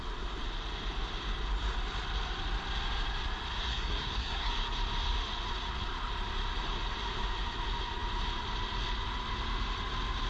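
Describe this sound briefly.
Race kart engine running under load, its pitch slowly rising and falling as the kart accelerates out of corners and slows into them. A heavy, steady low rumble of wind buffets the helmet-mounted camera's microphone.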